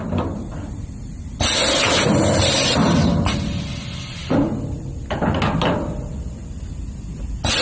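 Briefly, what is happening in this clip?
Pneumatic cylinders of a semi-automatic gummy candy depositor cycling.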